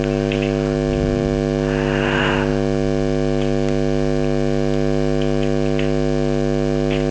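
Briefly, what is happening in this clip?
Steady electrical mains hum with several overtones.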